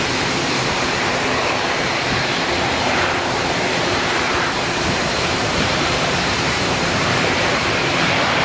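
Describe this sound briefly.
Steady jet airliner engine noise mixed with wind and rain hiss.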